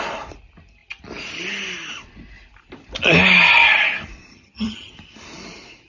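A man gagging and retching in several loud, breathy bursts after a mouthful of stout.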